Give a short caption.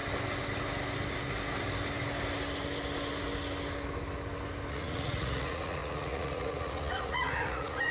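Electric deep-suction well pump running steadily with a motor hum, pumping water to flush soap out of the newly fitted pipe.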